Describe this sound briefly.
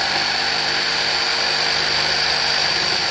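Tramontina jigsaw cutting a pine board.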